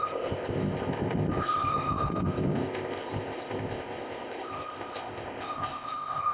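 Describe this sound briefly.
CTA rail-transit train running past.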